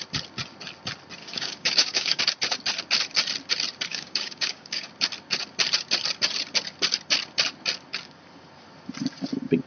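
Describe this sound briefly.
Paintbrush scrubbing and dabbing gel matte medium into tissue paper on a journal page.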